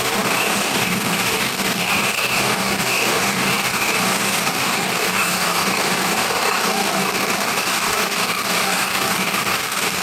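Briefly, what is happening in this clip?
TackLife 12-volt cordless mini reciprocating saw running steadily under load, its blade cutting slowly through a 2x4 clamped in a vise.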